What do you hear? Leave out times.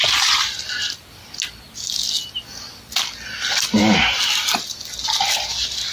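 A hand scraping and patting dry, crumbly soil around the rim of a plastic bucket sunk in the ground: irregular gritty scratches.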